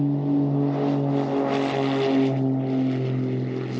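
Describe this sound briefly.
Twin Continental piston engines and propellers of a 1969 Beechcraft Baron D55 at full takeoff power as the plane rolls down the runway and lifts off.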